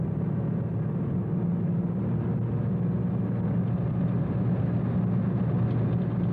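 Steady engine and road noise heard from inside a vehicle's cabin while it drives along a tarmac road, with a low, even hum.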